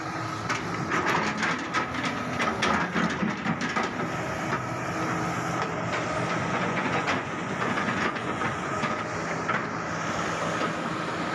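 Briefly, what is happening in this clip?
Excavator engine and hydraulics running steadily, with a constant high whine over the engine's low hum and scattered clanks and rattles from the machine's steel parts.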